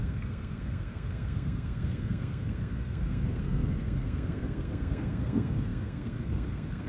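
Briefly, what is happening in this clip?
Steady rain with a long roll of thunder.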